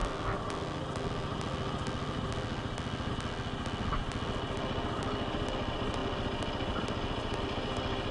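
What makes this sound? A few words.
ATV engine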